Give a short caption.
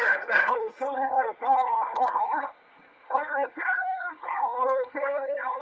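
Another CB station answering over the base radio's speaker: a thin, narrow-band voice that the ear can barely make out, opening with a burst of static as the incoming signal keys up.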